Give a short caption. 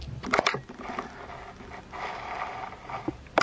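Close-up handling noise on a small camera.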